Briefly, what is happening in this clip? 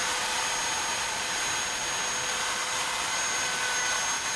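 Router spindle of a BobsCNC E3 desktop CNC running at high speed as its pointed bit carves star outlines in wood: a steady high whine over a cutting hiss. The pitch dips briefly a few times as the bit takes more load.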